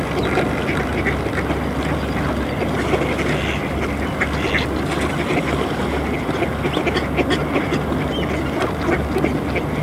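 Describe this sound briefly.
Mallard ducks quacking over a steady low rumble.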